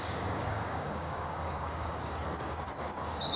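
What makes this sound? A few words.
bird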